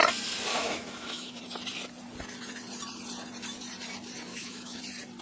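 A few faint scrapes and clicks as metal winch parts are handled in the first second, then near silence with a faint steady hum.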